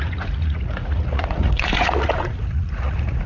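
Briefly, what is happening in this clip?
Small waves sloshing against shoreline rocks.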